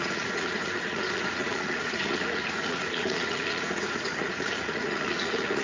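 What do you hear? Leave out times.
Aquarium air stones bubbling steadily, a continuous rush of fine bubbles with a faint steady hum under it.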